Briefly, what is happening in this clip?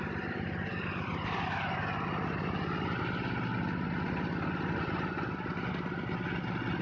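Small tractor's engine running steadily close by as it hauls a trailer spreading stone chippings onto fresh tar; its note rises and falls at times.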